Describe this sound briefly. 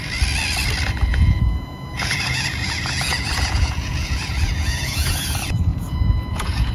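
Axial SCX24 micro RC crawler's small electric motor and gears whining while its tires scrabble on rock during a climb. The sound changes abruptly several times as short attempts are cut together.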